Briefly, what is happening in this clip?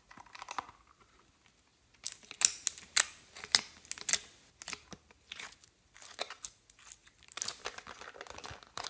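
Glossy slime squeezed, stretched and pressed by hand, making clusters of sticky crackling clicks and pops with quiet gaps between.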